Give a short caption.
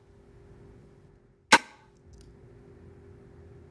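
Sampled snap-and-snare drum hits played back through a hard-knee compressor at 10:1 with zero attack and a release of a few milliseconds. Four sharp hits sound.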